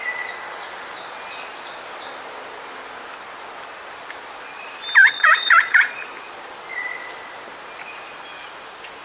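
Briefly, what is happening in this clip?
Wild turkey gobbling.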